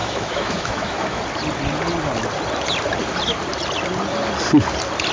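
Steady trickling and splashing of water as fish are tipped from a hand scoop net into a mesh keep-net in a pond, with a few faint short chirps. About four and a half seconds in, one short, loud sound slides sharply down in pitch.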